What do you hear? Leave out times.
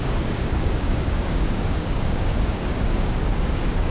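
Pure brown noise test signal, a steady, even rushing noise with most of its energy in the lows, its level falling 6 dB per octave toward the highs. It is calibrated for headphone measurements and tests.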